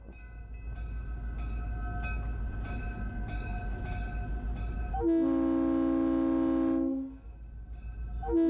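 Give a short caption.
Air horn of CF7 diesel locomotive No. 2600 sounding two rounds of loud chord blasts over the steady rumble of its EMD 567 prime mover.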